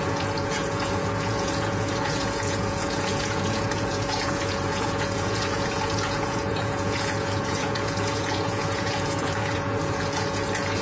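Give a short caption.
Squid in chili sambal sizzling softly in a stainless steel saucepan while being stirred with wooden chopsticks, with many small crackles and clicks over a steady hum.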